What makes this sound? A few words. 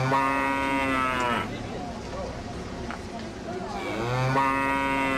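human voice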